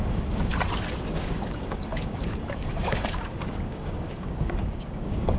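Wind buffeting the microphone over water lapping at a kayak, a steady low rumble with short crackling splashes, clustered about half a second in and again about two and a half seconds in.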